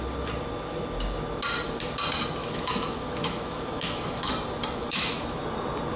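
A small metal spoon clicking and scraping against a glass bowl of dipping sauce: a handful of light, separate clinks about half a second to a second apart, over a faint steady hum.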